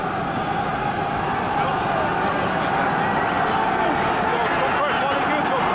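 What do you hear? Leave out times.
Rugby stadium crowd noise swelling steadily while a scrum sets.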